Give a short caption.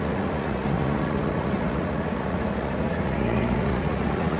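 Bulldozer engine running steadily as the machine drives along.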